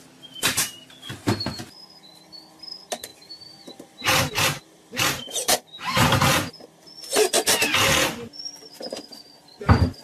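Cabinet assembly in a plywood workshop: sharp shots and knocks from a pneumatic staple gun driving staples into the plywood cabinet panels. There are short bursts of tool noise in between, and a loud knock near the end. High bird chirps sound throughout in the background.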